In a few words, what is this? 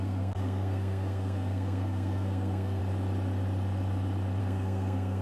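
track loader engine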